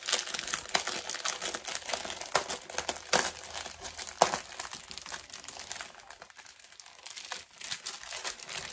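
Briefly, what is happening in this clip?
Clear plastic packaging crinkling and rustling as it is handled and pulled open.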